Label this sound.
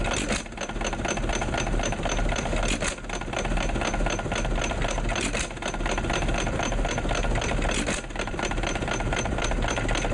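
hit-and-miss engine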